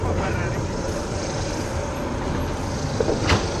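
Steady rush of wind over an action camera's microphone as the bike rolls along, with a few short knocks or clicks about three and a half seconds in.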